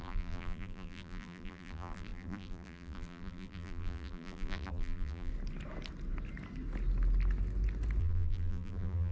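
Several cats eating dry kibble and wet food from a plate: rapid crunching and chewing, heard as many quick irregular clicks. A low rumble swells about two-thirds of the way through and is the loudest sound.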